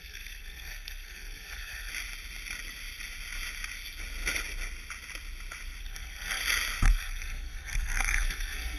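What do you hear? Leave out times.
Snowboard edges carving on groomed snow.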